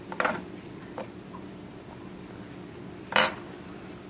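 Plastic Play-Doh tools and pieces clicking against a glass tabletop: a sharp click about half a second in, a faint one a little later, and a louder one near the end, over a faint steady hum.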